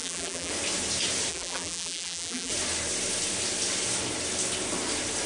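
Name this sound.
drain pipe water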